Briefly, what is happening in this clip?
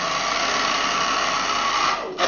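A stick drawn hard along the edge of a box as a percussion sound, making long, sustained scraping strokes with a faint held pitch.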